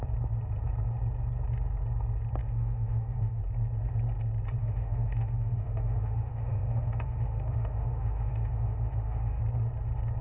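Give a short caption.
Bicycle tyres rolling over a wooden plank boardwalk, picked up by a handlebar-mounted camera: a steady low rumble with scattered clicks and knocks.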